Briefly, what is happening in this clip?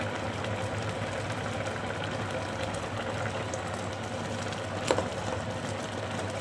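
Steady hum of an induction cooktop under a stainless steel pot of soup bubbling at the boil, with a few sharp clinks of a ladle against the pot.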